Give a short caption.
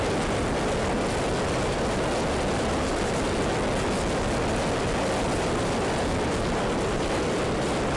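Steady rush of wind on the microphone, mixed with engine and road noise, from a maxi-scooter riding at speed. The noise is unbroken and keeps an even level throughout.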